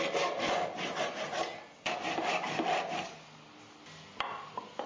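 Handsaw cutting through a segmented walnut and poplar cylinder, with quick, even back-and-forth strokes. The sawing pauses briefly about two seconds in and runs for another second. A few light wooden knocks come near the end.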